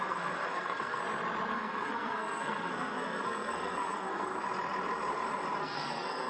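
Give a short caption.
Engine sound from the loudspeaker sound module of a radio-controlled Mercedes-Benz tipper truck model, imitating a running diesel truck, over the steady din of a busy hall.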